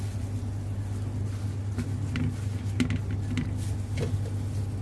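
Steady low hum of kitchen machinery, with a few light clicks and knocks a couple of seconds in.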